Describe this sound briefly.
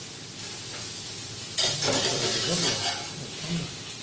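Thin slices of wine-marinated beef fillet sizzling on a hot ridged grill pan as they are seared rare.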